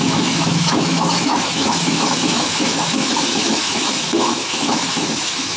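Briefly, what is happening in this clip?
Onion-tomato masala sizzling in a metal kadai, fried down until the oil separates, while a perforated metal spatula stirs and scrapes it: a steady frying hiss with quick scraping ticks of the spatula against the pan.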